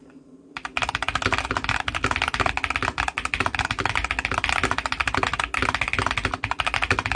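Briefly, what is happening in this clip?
Typing on an Ikki68 Aurora mechanical keyboard with Coffee Chip Ice Cream switches. It begins with a few scattered key presses.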